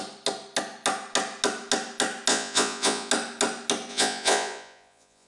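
A hammer striking metal in an even run of about seventeen blows, roughly three to four a second, each with a short metallic ring. The strikes are the motorcycle foot peg's pivot pin being tapped out to remove the stock peg.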